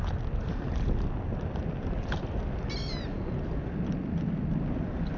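Steady wind rumble on the microphone, with one bird's call about three seconds in: a short cry that falls in pitch.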